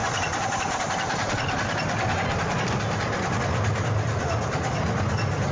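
A railway locomotive running steadily, with a low hum.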